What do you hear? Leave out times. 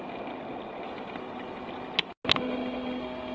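Outdoor riverside ambience with a steady, distant engine hum, broken by several brief dead-silent dropouts and a few short clicks.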